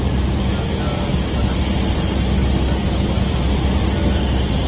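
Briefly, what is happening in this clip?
Cessna 172S Skyhawk SP's four-cylinder Lycoming engine and propeller running steadily in flight, heard inside the cabin as an even, unbroken drone with a low hum and rushing noise.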